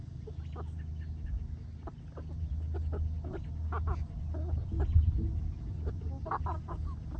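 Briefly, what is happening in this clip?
Flock of young laying hens clucking softly on and off.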